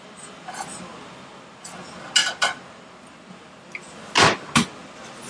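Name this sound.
utensils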